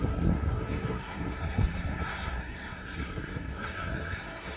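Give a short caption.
Quadplane RC aircraft in forward flight, its single T-Motor 2820 880 kV brushless pusher motor with a 12-inch propeller giving a steady whine of several even tones.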